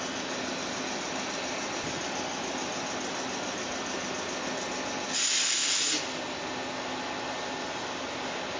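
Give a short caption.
Steady mechanical hum of machinery at a Panama Canal lock while its miter gates swing open. A few brief hisses come through the hum.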